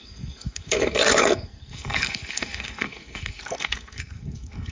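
Water splashing about a second in, then lighter sloshing with scattered small knocks and clicks.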